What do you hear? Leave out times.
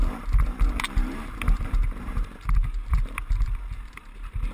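KTM enduro motorcycle engine running hard along a muddy forest track, revving up and down with the throttle, over a heavy low rumble. Scattered sharp knocks.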